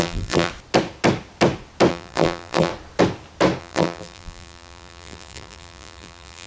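Hardwood dowels being driven into glued holes in the wooden garage door frame: about a dozen sharp, evenly paced blows, roughly two and a half a second, stopping a little over halfway through.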